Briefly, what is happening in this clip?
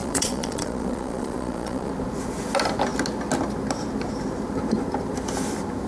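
A few scattered light clicks and taps of hard plastic as the clear blade pieces on a Transformers Long Haul action figure are handled and set in place, over a faint steady room hum.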